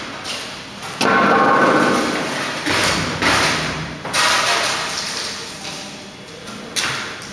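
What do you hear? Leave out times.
Stiff laminate underlay sheets being handled: knocks and slaps as a sheet is pulled from the stack, flexed and laid on a concrete floor, mixed with footsteps in slippers.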